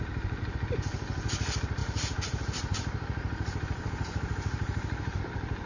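Small step-through motorcycle engine idling with a steady, rapid pulse, with a few short bursts of hiss over it.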